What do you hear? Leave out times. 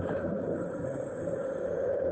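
Underwater sound picked up by a diver's camera: a muffled, continuous water rush and gurgle.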